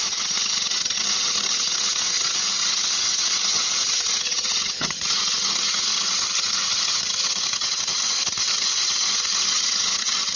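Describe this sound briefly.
MIG welding arc laying a bead on a cast iron blower housing end cap: a steady sizzling crackle.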